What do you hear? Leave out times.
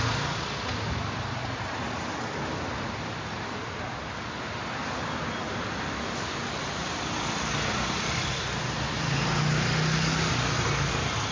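Street traffic: vehicles passing one after another, each one swelling up and fading away, over a steady hum of road noise.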